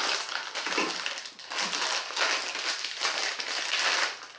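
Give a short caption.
Plastic zip-top bag crinkling and rustling as it is pulled open and a beer can is slid out of it, in irregular bursts.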